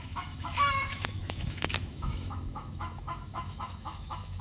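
An animal making a quick, even series of short sounds, about five a second, with one longer pitched call about a second in and a few sharp clicks.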